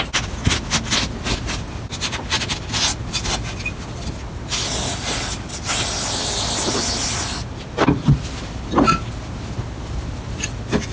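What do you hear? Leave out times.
Hand cleaning of old Stanley No. 5 plane parts: cloth rags rubbing and scrubbing over the metal parts and the wooden tote, in several stretches of scratchy wiping. Several sharp knocks of parts against the workbench come between them.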